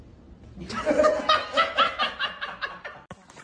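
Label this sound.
laughter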